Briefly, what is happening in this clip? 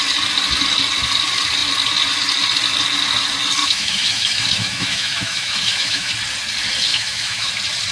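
Faucet water running steadily into a stainless steel sink while hands are rubbed and rinsed under the stream.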